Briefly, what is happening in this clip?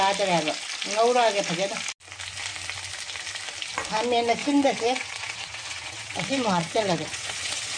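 Potatoes and vegetables frying in hot oil in a wok, sizzling while a metal spatula stirs them.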